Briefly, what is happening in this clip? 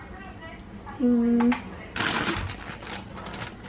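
Plastic bag of ground beef rustling in short bursts as it is handled and lifted out of a steel bowl to be weighed.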